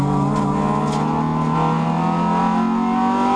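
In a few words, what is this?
car engine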